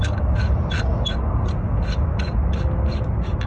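Small brass gas orifice of a Dearborn heater's valve being turned by hand: a run of light metallic ticks and scrapes, about three a second, with one sharper click a little before the middle.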